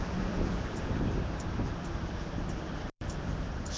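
Steady low rumble of wind buffeting a handheld phone's microphone outdoors, with street traffic noise behind it. The sound cuts out for an instant about three seconds in.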